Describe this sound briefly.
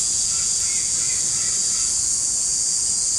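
Continuous high-pitched chorus of insects, a steady drone with no pauses.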